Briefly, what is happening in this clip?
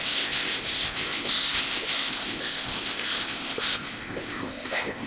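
Miniature steam wagon hissing loudly as it vents steam while moving off.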